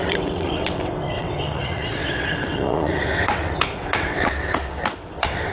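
Wooden baton knocking on the spine of a knife, battoning it into sweet chestnut to round off the edges of a mallet. There are a couple of light taps at first, then a run of about eight sharp knocks, roughly three a second, in the second half.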